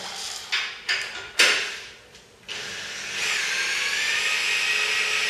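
A few sharp knocks, then a power drill starts up about three seconds in, picks up speed and runs steadily for about three seconds before stopping, driving the motorcycle lift stand to raise the bike.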